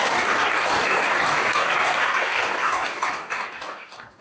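Audience applauding in a lecture hall, fading away over the last second or so.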